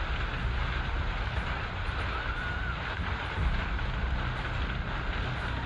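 Summer storm: wind and a dense, steady downpour, with a low rumble of wind buffeting the microphone.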